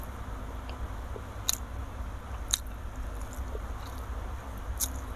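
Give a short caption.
Close-miked chewing of a mouthful of rice and balado fish roe eaten by hand, with wet mouth clicks and smacks scattered irregularly throughout, over a steady low hum.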